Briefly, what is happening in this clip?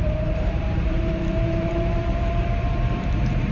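John Deere 6120R tractor running at road speed, heard from inside the closed cab. A steady low drone carries a faint whine that climbs slowly in pitch as the tractor picks up speed.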